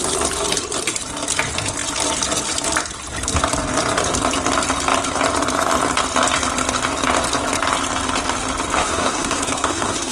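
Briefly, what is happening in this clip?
Red engine coolant gushing steadily out of the disconnected bottom radiator hose into a catch bucket.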